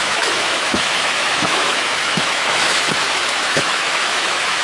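Steady rush of a creek or small waterfall close by, with a hiker's footsteps on the trail landing about every 0.7 seconds.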